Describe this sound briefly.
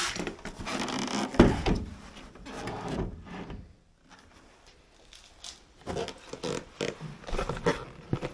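Handling noises at a workbench: gloved hands knock and set down scrap and plastic tubs with sharp clicks and knocks.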